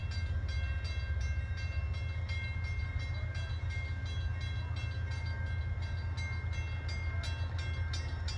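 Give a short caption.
Amtrak passenger train of Amfleet coaches with a cab car rolling past over a grade crossing, a steady low rumble of wheels on rail. Over it a crossing bell rings rapidly and evenly throughout.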